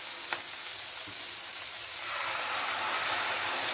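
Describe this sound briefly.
Food sizzling in a hot pan.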